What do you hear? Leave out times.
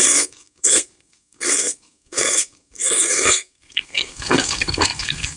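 Close-miked eating.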